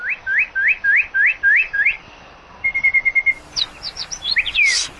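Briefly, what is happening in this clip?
High-pitched whistled calls repeat throughout, mostly in quick runs of five or six rising notes, with some falling notes and a short steady tone. Several sharp clicks fall among them.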